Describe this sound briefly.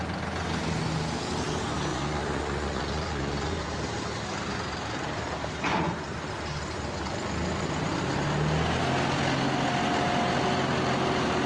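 John Deere 5065E tractor's turbocharged three-cylinder diesel engine running steadily while the tractor lifts its loader and drives.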